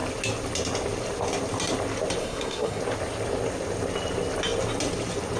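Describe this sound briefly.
Masala sizzling softly in a clay cooking pot while a spoon stirs it, scraping the pot and clinking against it many times at irregular intervals.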